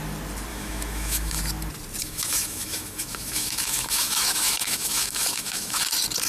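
Small paper watch-crystal packet crinkling and crackling as fingers unfold it to take out a new plexiglass crystal. The crackles start about two seconds in, come thickest in the middle, and stop about a second before the end.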